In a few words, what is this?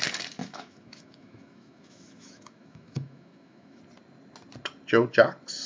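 card pack wrapper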